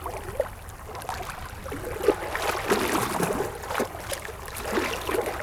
Berville-sur-Mer, France - Seine river
Sound of the waves in front of the Seine river, during the high tide.